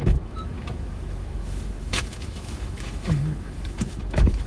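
Steady low rumble of a car idling, heard from inside the cabin, with three sharp knocks, the loudest near the end.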